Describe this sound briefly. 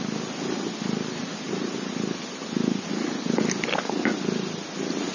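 Tabby cat purring steadily and faintly while being stroked.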